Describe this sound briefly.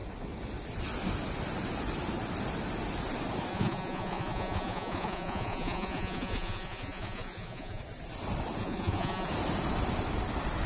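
Sea surf breaking and washing up a sandy beach, with wind rushing on the microphone. The wash swells and eases in slow surges.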